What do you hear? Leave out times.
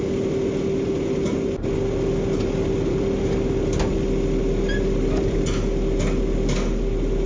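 Compact track loader's diesel engine running steadily with a constant hum.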